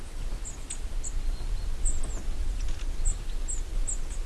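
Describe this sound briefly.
Wind buffeting the microphone with a low, gusting rumble while small birds give many short, high chirps throughout.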